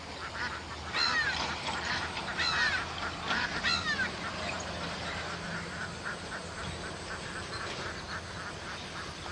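Birds calling near water: a few loud calls about two, three and a half, and nearly four seconds in, over a steady run of quicker, fainter repeated calls.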